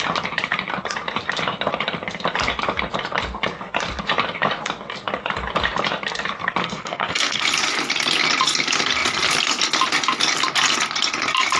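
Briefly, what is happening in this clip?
Many marbles rolling through the grooves of a wooden Cuboro marble run: a steady rolling rattle packed with clicks as the marbles knock against the wooden blocks and against each other.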